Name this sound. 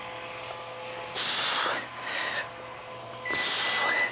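breathing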